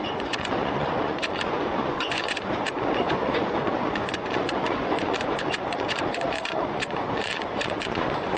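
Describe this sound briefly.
Indian Railways passenger train running at speed, heard from an open coach door: a steady rumble and rattle of wheels on rail, with frequent sharp clicks and clacks.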